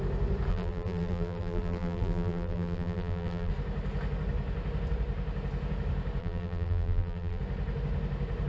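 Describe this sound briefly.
Polaris Ranger XP 1000 Northstar's twin-cylinder engine idling steadily.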